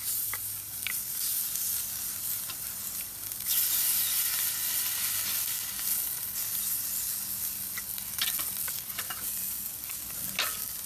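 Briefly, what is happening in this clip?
Raw beef ribs sizzling as they are briefly seared over hot charcoal on a kettle grill.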